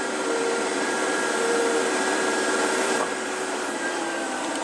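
Steady running of a farm loader's engine and hydraulics, with the hiss of oats pouring from the raised bucket onto the grain heap. The hiss eases a little about three seconds in, and the sound cuts off abruptly just before the end.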